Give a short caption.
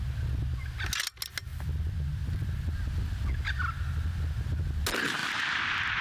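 Bolt-action precision rifle fired from prone: sharp reports.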